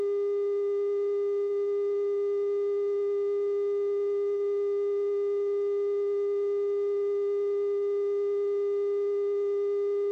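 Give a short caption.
Steady 420 Hz broadcast test tone, the line-up tone that accompanies TV colour bars after a station signs off, with faint overtones above it.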